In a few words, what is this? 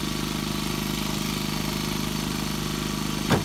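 circular saw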